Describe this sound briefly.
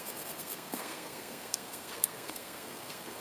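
Colored pencil scratching faintly on cardstock in quick, short shading strokes.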